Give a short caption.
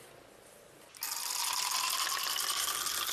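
Liquid poured from a plastic bottle into a cut-off plastic bottle holding the knife blade, filling a citric acid bath to darken the steel.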